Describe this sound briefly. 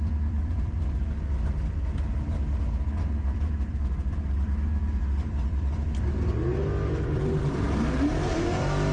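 1964 Chevelle drag car's engine heard from inside the cabin.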